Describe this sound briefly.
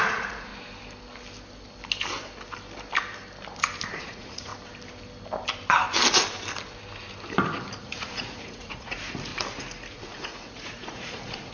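Close-up eating sounds: chewing and mouth noises on tender stewed beef eaten by hand, broken by several louder short bursts, with light knocks of a steel dipping bowl.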